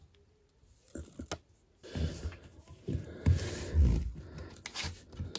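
Adhesive backing paper being peeled off an abrasive anti-slip grip pad, a crackly tearing and rustling sound, then handling noise with two dull knocks midway as the pad is fitted under a washing machine foot on a tile floor.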